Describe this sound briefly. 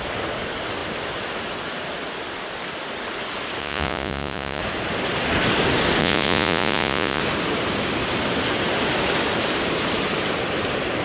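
Sea waves washing and breaking.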